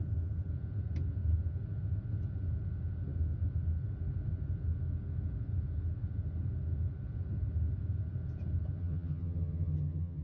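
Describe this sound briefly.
BB 27000 electric locomotive under way, heard from the cab: a steady low rumble of wheels and running gear.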